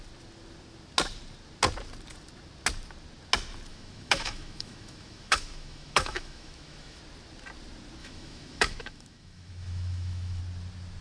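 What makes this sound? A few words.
axe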